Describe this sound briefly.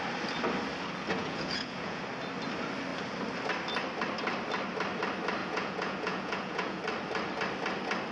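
Hydraulic breaker on an excavator hammering concrete.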